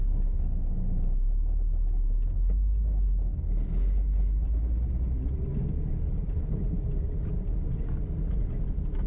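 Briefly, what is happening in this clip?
Steady low rumble of a 4x4's engine running at low revs as the vehicle crawls up a rocky dirt trail.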